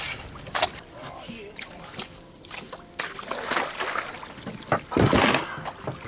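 Sea water sloshing and splashing around a wooden rowing boat as it is pushed through the shallows, in several separate surges. The loudest and heaviest comes about five seconds in.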